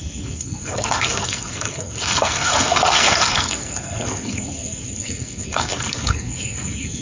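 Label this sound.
water splashing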